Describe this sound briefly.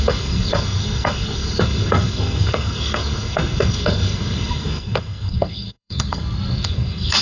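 A hammer tapping a steel chisel held against the handle of a metal spoon on a wooden stump, notching saw teeth.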